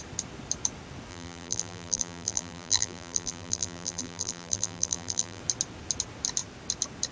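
Computer mouse button clicking faintly and repeatedly, in close pairs of press and release, a few pairs a second, as dashes are drawn onto a scatter plot.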